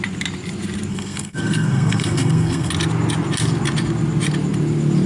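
A screwdriver unscrewing the screws on the sheet-metal housing of a sewing machine's foot pedal speed controller: scattered light metallic clicks and scrapes. A low steady hum runs underneath and grows louder after a brief dropout about a second in.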